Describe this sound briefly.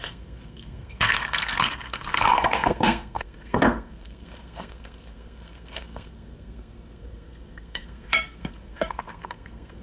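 Kitchen handling sounds while an iced latte is assembled in a plastic tumbler.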